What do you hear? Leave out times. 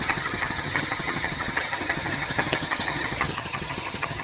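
Kubota single-cylinder diesel engine on a two-wheel walking tractor, chugging steadily as it pulls a plough through soil.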